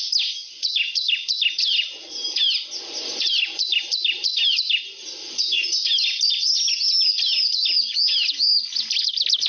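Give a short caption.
Bar-winged prinia (ciblek) calls: a dense run of rapid high chirps and trills repeating almost without a break, with a few brief pauses. This is the ciblek lure call used to draw the birds in to glue-baited perches.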